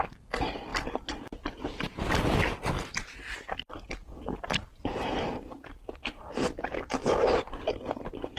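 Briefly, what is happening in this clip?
Close-miked chewing of wide potato-starch noodles in chili oil, with dense wet mouth clicks and smacks. A few louder slurping bursts come about a quarter, two-fifths and nearly all the way through.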